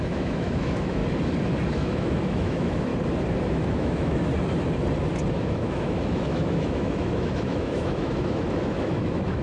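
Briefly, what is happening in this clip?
Freight cars of a long CSX mixed freight train rolling steadily past: a continuous rumble of steel wheels on the rails, with faint clicks over the rail joints.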